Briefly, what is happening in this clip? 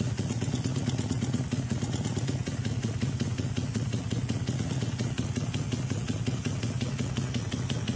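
2005 Kawasaki KX250F's single-cylinder four-stroke engine idling steadily through a DRD full exhaust.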